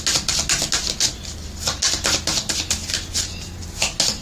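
A deck of oracle cards being shuffled in the hands: quick runs of papery card flicks and snaps, in three spurts with short pauses between.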